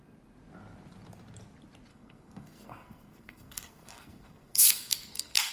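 Paper takeout wrappers and bags being handled: light rustles and taps, then loud crinkling of the paper close to the microphone in the last second or so.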